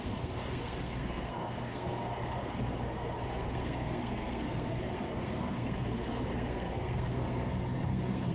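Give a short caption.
Cessna 172 in cruise heard from inside the cabin: the steady drone of the piston engine and propeller over loud rushing airflow.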